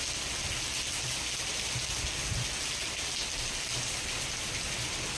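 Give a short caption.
Heavy rain falling steadily in a downpour, a dense, even hiss.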